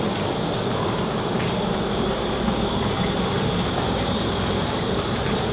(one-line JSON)
{"title": "Garzweiler, coal mining tipple", "date": "2011-10-03 14:30:00", "description": "Garzweiler, brown coal mining area", "latitude": "51.07", "longitude": "6.55", "altitude": "58", "timezone": "Europe/Berlin"}